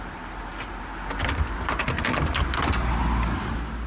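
Keys jangling, with a quick run of metallic clicks from the front door's lock and handle about halfway through as the door is opened.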